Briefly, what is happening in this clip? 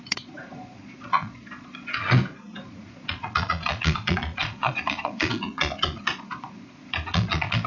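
Typing on a computer keyboard: a quick run of keystrokes, a short pause.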